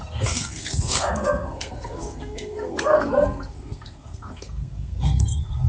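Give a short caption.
Native pigs feeding on cut banana and taro leaves: many short crunches and rustles of leaves as they chew.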